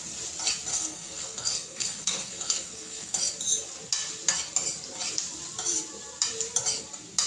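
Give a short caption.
Diced food sizzling in oil in a frying pan while a utensil stirs it, with quick repeated clicks and scrapes of the utensil against the pan over a steady frying hiss.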